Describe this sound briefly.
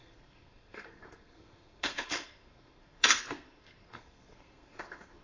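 Sharp metallic clicks and clacks, a dozen or so at uneven intervals, from handling a cartridge and working the bolt of a Mauser bolt-action rifle as it is loaded.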